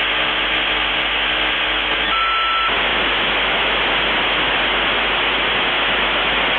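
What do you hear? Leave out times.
Steady hiss of telephone-line static.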